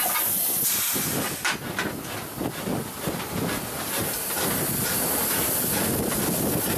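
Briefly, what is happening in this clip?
Steam locomotive heard from inside its cab.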